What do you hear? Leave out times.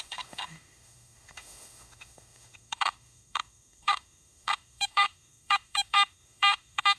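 Garrett AT Max metal detector giving its target tone in short repeated beeps as the coil is swept over a freshly dug hole to recheck the signal.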